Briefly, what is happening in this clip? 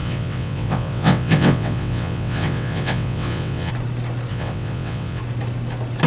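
Small irregular clicks and taps of a wire being fitted and a screwdriver working the screw terminals of a DIN-rail power supply, over a faint steady low hum.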